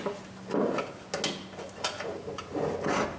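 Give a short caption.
Steel transmission pan and its loosely fed-through bolts clinking and knocking against the transmission as the pan is fitted up into place and the bolts are worked into their holes by hand. Irregular metallic clicks and knocks.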